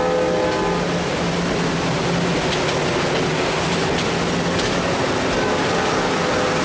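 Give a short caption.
Amtrak passenger cars rolling past as the train pulls out.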